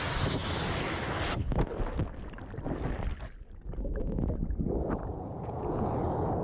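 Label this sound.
water and wind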